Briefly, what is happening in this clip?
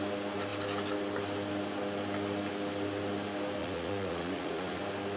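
Steady electrical hum with a row of even overtones, unchanged throughout.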